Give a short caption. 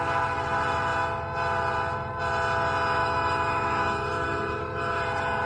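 Locomotive multi-chime air horn on CSX 9553 blowing a series of long blasts with brief breaks.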